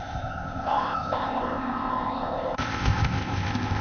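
Emergency vehicle sirens wailing across the city, with a slowly falling tone and a second steady-pitched tone joining about a second in, sounding for a fire burning a few blocks away. The sound cuts off suddenly near the end, giving way to wind on the microphone and street noise.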